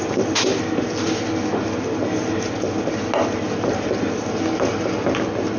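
Butter and flour being stirred together into a beurre manié in a bowl: a soft scraping stir with three sharp knocks of the utensil against the bowl, the first about half a second in.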